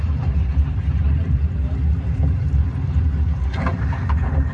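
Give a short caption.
Loud, deep rumble from a stage show's loudspeakers.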